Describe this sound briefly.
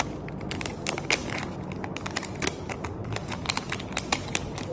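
Foil test-cassette pouch crinkling in the hands and being torn open, a quick run of sharp crackles.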